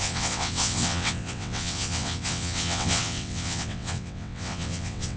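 Crinkling and crackling of a makeup brush's packaging being unwrapped by hand, with irregular small clicks throughout.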